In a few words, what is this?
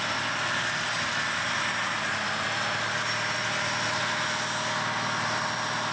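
tractor engine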